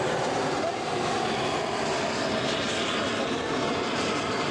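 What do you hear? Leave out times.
Busy street ambience: steady traffic and engine noise with voices mixed in.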